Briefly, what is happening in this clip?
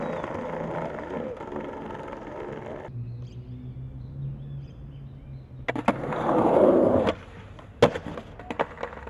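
Skateboard wheels rolling over brick paving in two loud runs, each begun with a sharp click.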